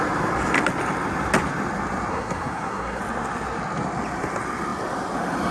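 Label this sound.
skateboard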